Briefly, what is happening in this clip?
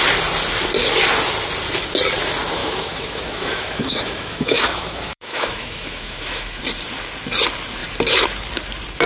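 Pig's tongue and pineapple stir-frying in a metal wok: a steady sizzle of food in hot oil, broken by many sharp scrapes and clicks of a spatula against the pan.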